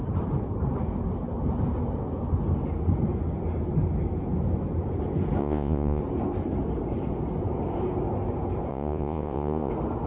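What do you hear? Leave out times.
London Underground tube train running at speed, heard from inside the carriage: a steady, loud rumble of wheels and track with a few scattered clicks.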